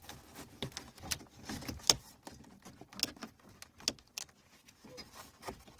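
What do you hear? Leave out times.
Volvo 940 instrument cluster being worked out of the dashboard by hand: faint, irregular clicks and knocks.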